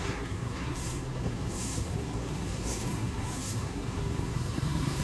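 City street traffic: motorbike and car engines running, the rumble growing louder near the end as the bikes come closer, with a few short hissing swishes on top.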